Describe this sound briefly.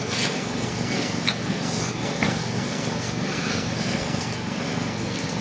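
A steady low hum runs throughout, with a few faint clicks and taps as fingers work at a rusted brake caliper.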